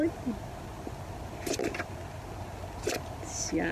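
Utility box cutter slitting the tape on a cardboard shipping box: two short, sharp cutting sounds, one about two seconds in and a second, fainter one about a second later.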